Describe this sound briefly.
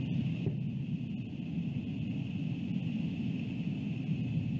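Fireworks shells bursting at a distance: scattered sharp bangs, about ten of them, some close together, over a steady low rumble and hiss.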